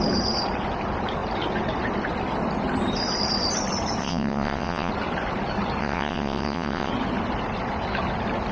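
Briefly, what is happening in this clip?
Flooded river water.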